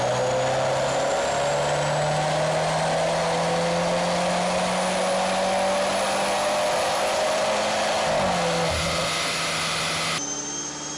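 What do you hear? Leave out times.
Performance BMW engines run hard on a chassis dynamometer in separate clips.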